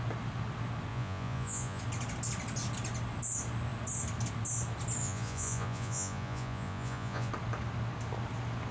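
A hummingbird calling at a feeder: a series of high, sharp chip notes, about one every half second, starting a couple of seconds in and stopping around six seconds. A faint steady low hum runs underneath.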